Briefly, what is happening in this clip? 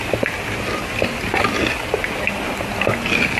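Wooden spatula stirring thick sweet-potato kheer in a clay pot: faint, scattered clicks and soft scrapes at irregular intervals.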